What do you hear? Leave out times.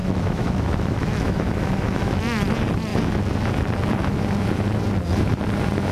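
DJI Phantom 2 quadcopter's motors and propellers humming steadily, heard close up from the camera slung beneath it, with wind rushing over the microphone.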